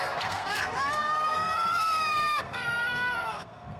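Football stadium crowd reacting loudly to a near miss on goal. Over the crowd, one voice holds two long, high shouts at a steady pitch, and the noise drops away near the end.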